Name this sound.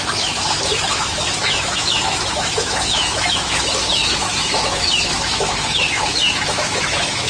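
water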